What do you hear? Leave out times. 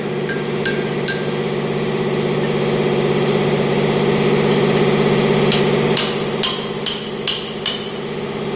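A hammer striking a steel chisel in quick runs of sharp metallic taps, with short pauses between runs, bending out the locking-disc tabs on the lock nuts of a marine diesel engine's chain-tightener bolt. A steady background hum runs underneath.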